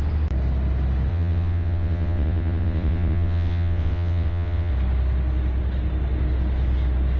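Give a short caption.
A Scania L113CRL bus's 11-litre diesel engine running with a steady low rumble.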